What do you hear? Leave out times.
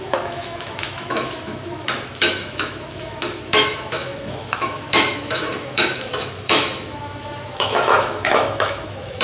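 Cashew nuts and raisins frying in about half a teaspoon of ghee in a small pan, sizzling, while a steel spoon stirs them, scraping and tapping on the pan in many short clicks.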